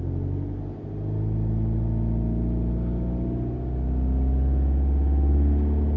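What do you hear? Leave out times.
VW Passat 2.0 TDI four-cylinder turbo-diesel engine being revved slowly and steadily from about 1000 toward 2500 RPM, its pitch rising gradually as it gets louder, heard from inside the cabin. This is the held-rpm step of a scan-tool-commanded diesel particulate filter (DPF) regeneration.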